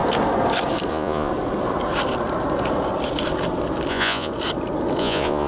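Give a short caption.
Bruder toy excavator's plastic bucket scraping and crunching through sand and small shells, with many small clicks and crackles from the shells.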